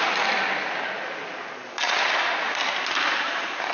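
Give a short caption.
Hockey skates cutting and scraping on the ice, with sticks and pucks knocking in a large echoing rink.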